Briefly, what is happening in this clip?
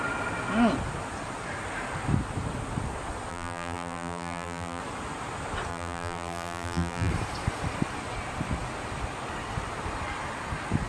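A distant siren holds a steady pitch, steps up briefly.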